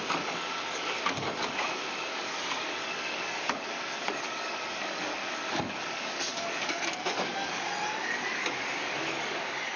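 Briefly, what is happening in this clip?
Refuse truck with a New Way Sidewinder automated side-loader arm at work: the engine and hydraulics run with a pitch that bends up and down as the arm grabs, lifts and tips a wheeled garbage cart, with several sharp knocks from the cart and arm.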